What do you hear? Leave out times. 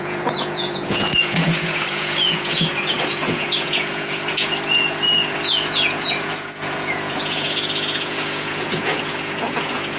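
Small birds chirping over and over in short high notes, over a steady low hum.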